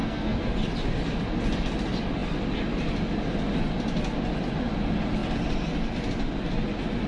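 Steady rumble and road noise of a moving bus, heard from inside the passenger cabin, with a few faint rattles.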